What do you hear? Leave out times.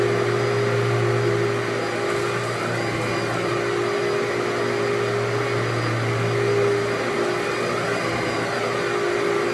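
Commercial upright vacuum cleaner running steadily as it is pushed back and forth over carpet.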